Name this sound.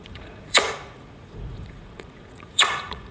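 click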